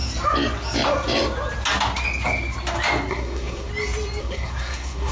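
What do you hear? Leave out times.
Piglets squealing and grunting in short calls.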